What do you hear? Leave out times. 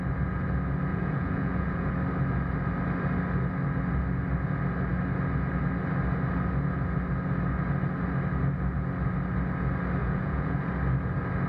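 ICP Bingo ultralight's engine and propeller droning steadily in flight, heard inside the enclosed cockpit.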